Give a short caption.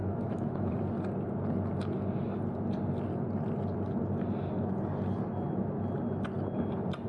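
A person chewing and eating, with scattered small clicks and taps, over a loud steady low hum.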